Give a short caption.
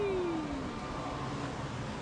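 Water rushing and churning through the rapids channel of a river rafting ride, a steady, even noise with faint voices in the background.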